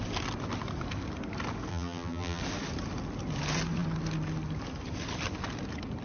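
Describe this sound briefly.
Steady low rumble of wind on the microphone.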